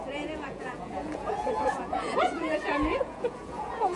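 People talking, several voices chattering, some overlapping.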